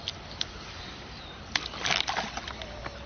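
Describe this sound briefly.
Shallow water sloshing and splashing.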